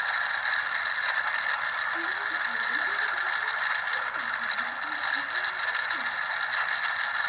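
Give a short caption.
HO-scale model train running along the track, heard close up: a steady whirring hum from the running gear with many light, irregular clicks.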